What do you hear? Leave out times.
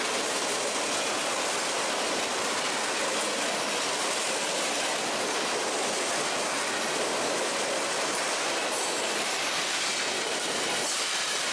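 CSX manifest freight train passing close by.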